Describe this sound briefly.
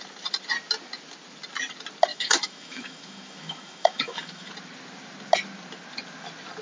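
Metal ball-valve spout of a hamster water bottle clicking as baby hamsters lick and bite at it: irregular clusters of light ticks.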